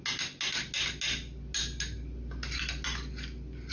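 Metal spoon scraping and clinking against a small glass bowl as thick tomato sauce is scraped out, a string of about ten short scrapes and clinks.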